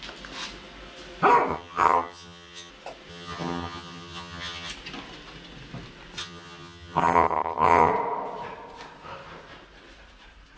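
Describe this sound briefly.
Elderly Australian cattle dog barking in short bursts, several times over.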